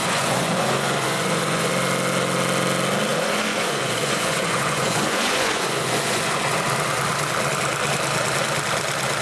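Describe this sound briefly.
Freshly built 363 Ford stroker small-block V8 (Dart block, forged internals, roller cam) running on an engine test stand. It idles steadily.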